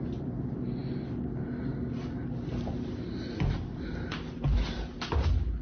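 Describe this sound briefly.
A steady low hum fills the room, with scattered light clicks and knocks from footsteps and handling.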